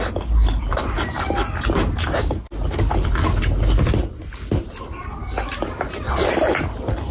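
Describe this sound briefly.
Close-miked mouth sounds of chicken biryani eaten by hand: chewing and lip smacking with irregular wet clicks, and squelches of fingers in the rice.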